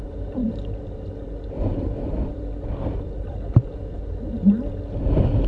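Aquarium tank ambience: a steady low hum and water wash, with a few short gurgles and one sharp click about three and a half seconds in, growing louder near the end.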